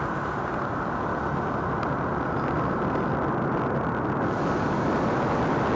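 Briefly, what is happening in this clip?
Steady roar of road and engine noise from a moving minibus.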